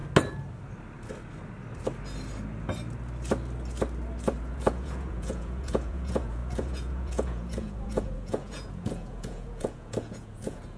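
A cleaver chopping green onions on a wooden cutting board: sharp knocks of the blade on the board at about two to three a second, the loudest ones at the very start.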